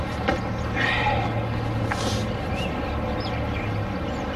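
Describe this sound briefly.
Outdoor ambience.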